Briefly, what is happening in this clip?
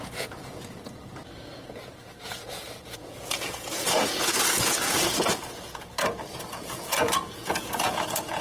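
Hands working with the wiring and spade connectors at a furnace control board.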